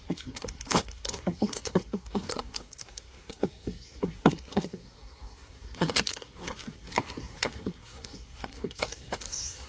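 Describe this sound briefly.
Fork and knife cutting a rack of barbecued ribs on an aluminium-foil-lined tray: irregular clicks, taps and scrapes of metal cutlery against the foil.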